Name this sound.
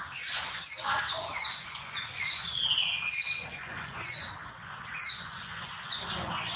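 wildlife calls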